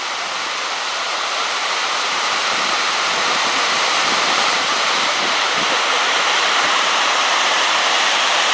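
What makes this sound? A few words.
stream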